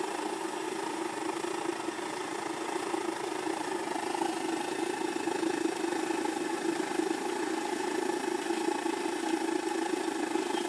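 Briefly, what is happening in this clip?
Banana slices deep-frying in a large iron wok of hot oil: a steady sizzle over a constant low roar from the stove's burner, with a couple of light clinks of the metal ladle.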